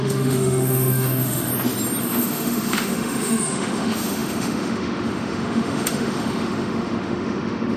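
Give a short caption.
New Flyer D40LF diesel transit bus engine heard from inside the cabin, running at low speed.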